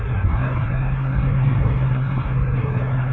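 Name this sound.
armored vehicle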